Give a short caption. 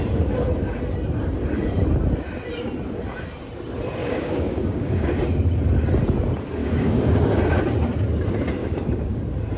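Double-stack intermodal container train of loaded well cars passing close by, with a loud, steady rumble and the wheels clicking over rail joints, plus brief high wheel squeals.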